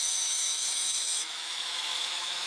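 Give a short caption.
Power tool running steadily as it cuts the tabs off a metal fuel line.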